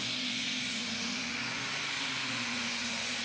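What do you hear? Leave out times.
Modified pulling tractor's engine running at full power while it drags the weight-transfer sled down the track: a loud, steady deep engine note that wavers in pitch.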